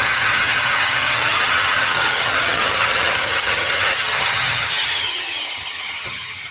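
Jigsaw cutting through a wooden board, running steadily at speed. Over the last two seconds its pitch and level fall away as the cut finishes and the motor stops.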